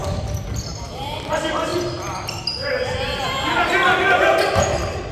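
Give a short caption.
A basketball bouncing on a hardwood gym floor amid players' voices calling out, the sounds echoing in a large gymnasium.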